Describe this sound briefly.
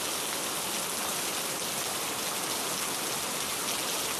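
Steady rain, an even hiss of falling rain with fine drop patter, unchanging throughout; it serves as the masking track of a subliminal affirmation recording.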